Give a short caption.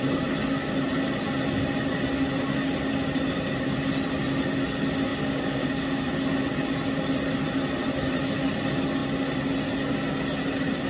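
Floor-standing pet grooming dryer running steadily, blowing air through its hose nozzle. It makes an even motor hum with a constant low tone and a fainter high whine over the rush of air.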